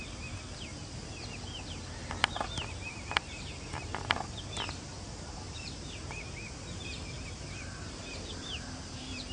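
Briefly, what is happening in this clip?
Outdoor ambience of many small birds chirping over a steady low rumble.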